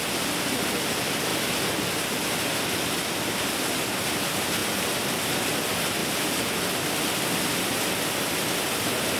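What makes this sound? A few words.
waterfall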